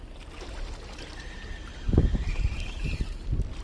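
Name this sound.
wind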